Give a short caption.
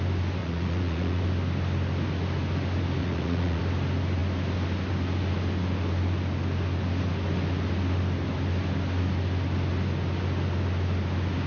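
A harbour ferry's engines run with a steady low drone, under the rushing noise of the churning propeller wake behind the stern.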